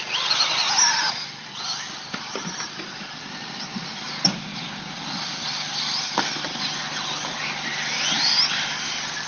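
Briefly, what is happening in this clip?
Kyosho Lazer electric RC buggy lapping a dirt track, its motor whining up and down in pitch as the throttle is worked and the car comes past and moves away. There are a few sharp knocks along the way.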